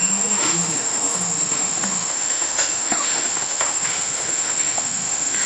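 Insects chirring in one steady, high-pitched unbroken tone, with a couple of faint clicks.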